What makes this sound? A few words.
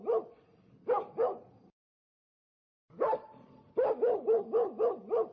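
dog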